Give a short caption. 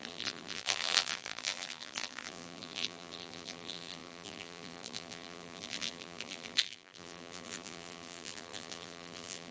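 Thin printed cardboard being handled, folded and slotted together by hand: crinkling and rustling paper with many small clicks and taps.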